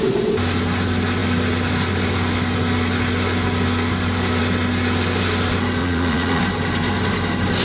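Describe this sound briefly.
Hurricane-force wind and heavy, wind-driven rain lashing a vehicle, heard from inside, over the vehicle's steady low hum.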